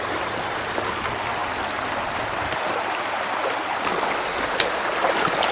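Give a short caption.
Shallow creek water running over rocks, a steady rushing, with a few light clicks and snaps scattered through it.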